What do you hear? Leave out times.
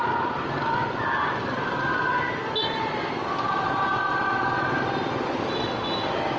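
Motorbike traffic on a busy city street, with people's voices over it, some of them held on long steady notes.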